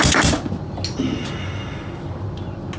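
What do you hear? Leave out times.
Pneumatic staple gun on an air hose that is not firing properly.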